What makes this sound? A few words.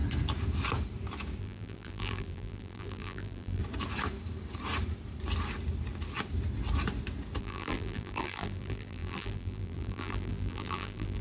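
trading cards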